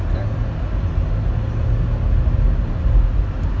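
Car interior noise while driving: a steady low rumble of engine and road noise heard from inside the cabin.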